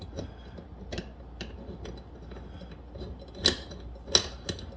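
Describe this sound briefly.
Irregular light clicks and taps of screws and metal parts being handled as the gaming chair's back support is screwed on.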